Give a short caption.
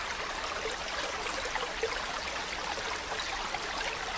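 Calm river water flowing steadily, a light, unbroken babble and trickle without deep rumble.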